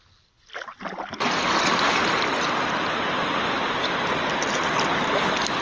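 Whitewater rushing loudly around a kayak on a river rapid, coming in abruptly about one and a half seconds in after near silence, with a few splashes just before it.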